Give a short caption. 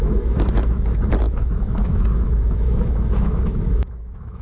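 Wind buffeting the microphone of a bike-mounted action camera at road-cycling speed, a loud low rumble with scattered clicks.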